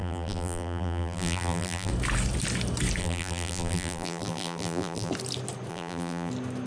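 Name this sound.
hand mixing food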